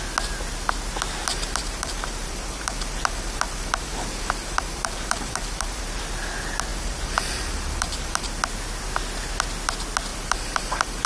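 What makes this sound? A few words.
clicks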